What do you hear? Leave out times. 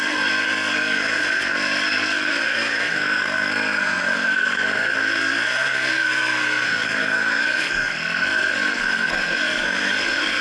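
Dirt bike engine running and revving up and down over a rough trail.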